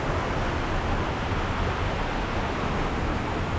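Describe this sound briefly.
Water rushing and swirling in a water slide's bowl as an inner-tube rider circles around it: a steady loud rush of water with a low rumble underneath.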